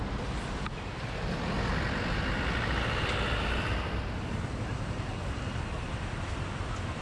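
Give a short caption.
City road traffic.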